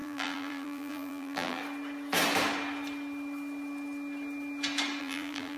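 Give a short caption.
Threaded metal tube sections of a bore gauge extension rod being screwed together by hand, giving a few short sharp clicks and knocks.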